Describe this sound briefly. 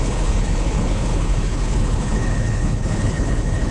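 Helicopter in flight, heard from on board: a loud, steady engine and rotor drone with a thin, steady high whine over it.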